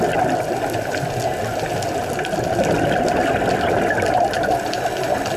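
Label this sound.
scuba bubbles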